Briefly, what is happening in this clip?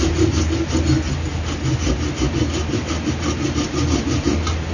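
Handsaw cutting through cherry wood to free a turned goblet from the lathe, in repeated back-and-forth strokes.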